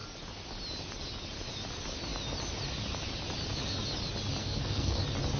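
A huge flock of red-billed queleas, a dense mass of thin high chirps from countless birds at once, over a steady rush of many fluttering wings.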